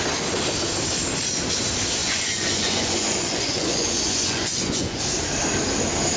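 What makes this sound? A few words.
freight train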